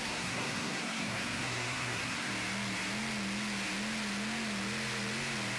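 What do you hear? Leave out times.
A modified pulling tractor's multiple supercharged engines running very loud and hard, the engine note wavering up and down in pitch.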